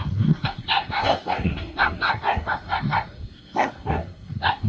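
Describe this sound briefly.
A dog barking repeatedly in quick runs of two to four barks.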